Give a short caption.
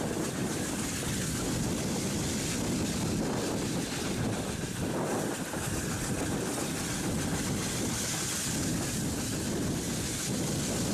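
A train hauled by a Hunslet Austerity 0-6-0 saddle-tank steam locomotive running along the line, heard from an open carriage window. The steady noise of the locomotive and of the wheels on the rails mixes with wind rushing over the microphone.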